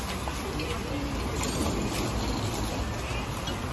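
Outdoor market ambience: faint, indistinct voices of people nearby over a steady low rumble.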